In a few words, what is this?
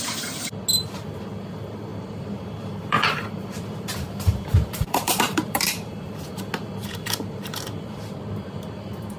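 faucet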